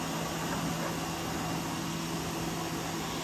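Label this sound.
machine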